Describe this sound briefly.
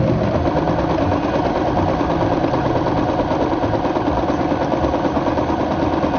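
Riccar 2200 computerised sewing machine sewing through four layers, two of canvas and two of leather.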